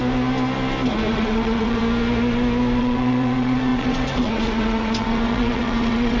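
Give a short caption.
Peugeot 208 R2 rally car's four-cylinder engine heard from inside the cabin, running hard at high revs. Its pitch drops briefly a few times at gear changes and lifts.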